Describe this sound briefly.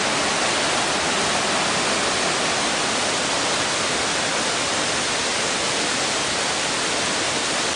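Steady, even rush of mountain water from a stream or falls in the gorge below the trail.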